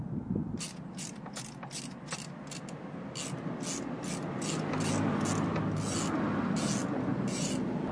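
Socket ratchet clicking in quick back-and-forth strokes, about two or three bursts a second, as it unscrews a spark plug.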